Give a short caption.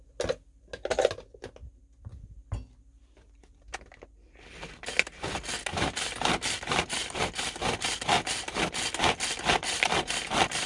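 Pull-string manual food chopper mincing pollock and shrimp meat: the cord is yanked over and over in a fast, steady rhythm.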